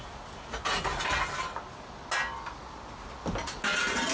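Metal knocking and clinking in a steam locomotive's cab: several separate sharp clanks, the loudest near the end with a short ringing tail.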